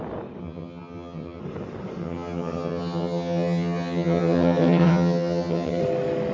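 Several model Wilga aircraft with Moki five-cylinder radial engines flying past together. The engines grow louder to a peak about five seconds in, then their pitch drops as the planes go by.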